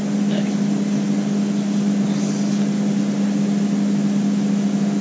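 A steady low hum with a constant background hiss, unchanging throughout.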